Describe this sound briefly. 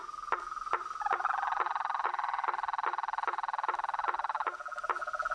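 Night chorus of frogs calling. Several overlapping steady trills start and stop at different times, over a regular ticking of clicks.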